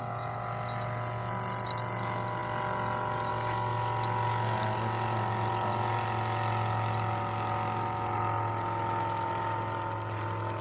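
Small alcohol-fired live-steam engine of a Wilesco model steam roller running under steam as it drives along, a steady humming buzz of even pitch that swells a little in the middle.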